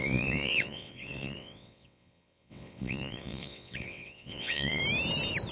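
Kite chicks in the nest giving a series of thin whistled begging calls while being fed, each rising and then dropping sharply at the end, two calling over each other near the end, over a low rumbling noise.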